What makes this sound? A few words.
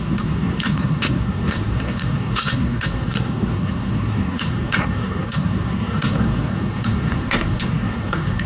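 chewing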